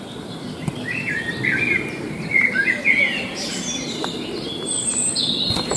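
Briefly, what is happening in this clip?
Woodland songbirds chirping and singing in scattered bursts, with quiet pauses between, over the soft footsteps of someone walking and a few sharp clicks.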